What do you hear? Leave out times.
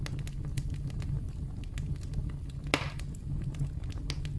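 Wood campfire crackling: many scattered pops and snaps over a steady low rumble of the flames, with three louder snaps spread through.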